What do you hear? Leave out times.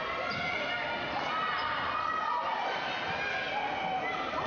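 Gymnasium sound of a basketball game in play: a ball being dribbled on the hardwood floor amid many overlapping voices of players and spectators calling out, echoing in the large hall.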